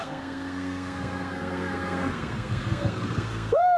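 Snowmobile engine running steadily, then a man's loud shout near the end.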